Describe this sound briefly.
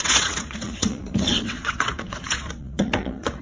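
Thin clear plastic packaging crinkling and rustling as it is handled and opened and a cardboard brush card is slid out of it.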